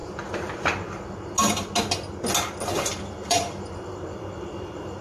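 A handful of sharp clinks and clatters of a kitchen utensil against dishware, about six in two seconds, the first the loudest.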